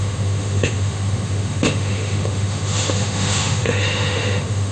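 Steady low hum of background room tone, with two sharp clicks about a second apart and a faint hiss later.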